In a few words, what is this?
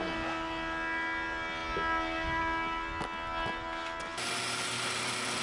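power saw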